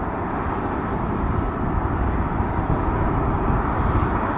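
Boeing 747-400 freighter's four General Electric CF6 turbofan engines running at taxi thrust, a steady low rumble.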